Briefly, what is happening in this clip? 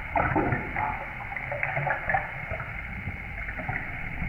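A Podenco lapping water from a stainless steel bowl.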